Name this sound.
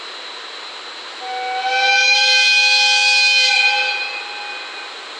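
locomotive horn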